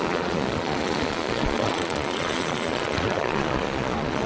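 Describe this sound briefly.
Small sea waves washing and lapping over a rocky shoreline, with wind on the microphone.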